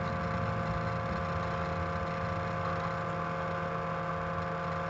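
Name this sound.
machine hum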